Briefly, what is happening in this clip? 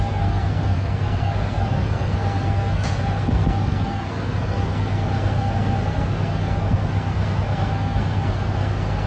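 Inside an IFE Metis-HS high-speed traction lift car travelling up at speed (rated 210 m/min): a steady rushing noise with a constant low hum and a faint steady whine, and a few faint clicks.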